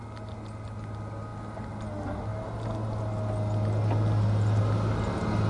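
Diesel engine of a Volvo wheel loader running under load as it pushes deep snow with a front plough blade. It is a steady low drone that grows steadily louder as the machine comes closer.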